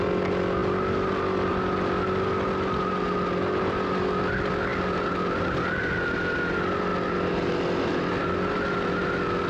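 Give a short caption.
Yamaha scooter's engine running while riding, with a steady whine that wavers up and down in pitch.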